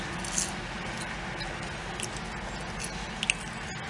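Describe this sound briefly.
A person chewing french fries with the mouth closed, with a few faint, short mouth clicks, over a steady low rumble inside a car.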